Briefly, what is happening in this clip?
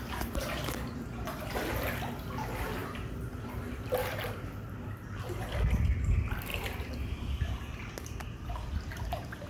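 Shallow floodwater sloshing and splashing irregularly, as from someone wading through it.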